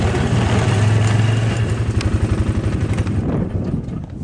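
Off-road vehicle engine running steadily while driving, with a pulsing low drone. About three seconds in it drops away to a quieter outdoor background.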